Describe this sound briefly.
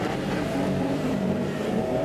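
A car doing burnouts and donuts, tires squealing as the engine revs rise and fall over and over.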